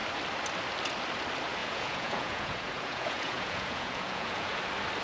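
Shallow creek water rushing over a stony riffle of small rapids, a steady, even rush.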